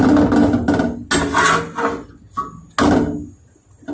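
Slotted spatula working flatbread on an iron tawa, in a few scraping strokes that each start sharply, three of them strong and a couple lighter.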